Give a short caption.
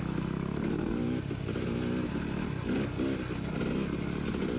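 KTM 250 dirt bike engine revving up and down over and over as the bike is ridden along a rough trail, its pitch rising and falling with each throttle change.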